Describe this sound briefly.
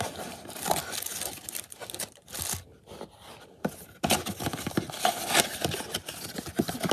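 Unboxing handling noise from a cardboard phone box and its packaging: first scattered sharp clicks and scrapes as the sleeve is slid off and the box opened.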